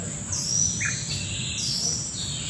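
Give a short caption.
Birds calling and insects chirping, over a steady high-pitched insect drone.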